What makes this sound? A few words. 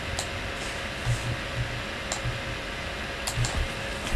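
clicks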